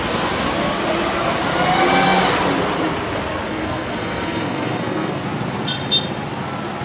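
Road traffic at close range: cars and motorcycles moving slowly past, with indistinct voices of people nearby. A short, sharp, high sound stands out about six seconds in.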